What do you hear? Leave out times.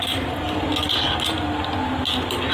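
A steel spoon stirring milky vermicelli in a glass bowl, clinking and scraping against the glass in faint, irregular clicks.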